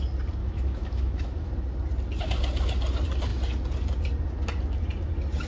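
Racing homer pigeons flapping their wings in a short burst about two seconds in, with a shorter flutter near the end, over a steady low rumble.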